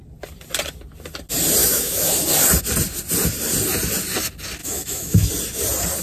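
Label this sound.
wiping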